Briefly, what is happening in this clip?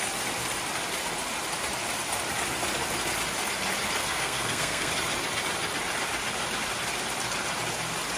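Several O-gauge toy trains running together on three-rail tinplate track: a steady mix of electric-motor whir and metal wheels clattering on the rails.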